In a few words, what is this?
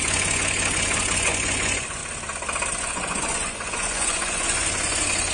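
tractor engine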